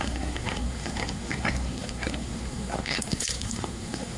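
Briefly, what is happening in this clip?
Close-up mouth sounds of a person chewing food, with short clicks and smacks scattered throughout.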